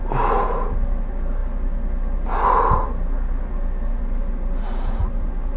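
A man breathing out heavily three times, about two seconds apart, the second the loudest, as he pushes his stomach out.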